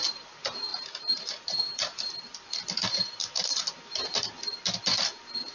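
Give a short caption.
Computer keyboard typing.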